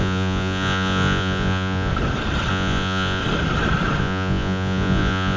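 Choppy lake water washing onto a rocky shore, with wind and a steady low rumble underneath.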